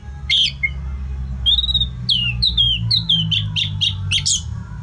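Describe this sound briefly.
Orange-headed thrush singing loudly: a rapid, varied run of sharp whistles, chirps and short trills, many sliding down in pitch, in quick phrases with short pauses between them.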